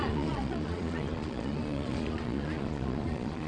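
Outdoor urban ambience: a steady low rumble with brief snatches of passers-by's voices, most plainly in the first half-second.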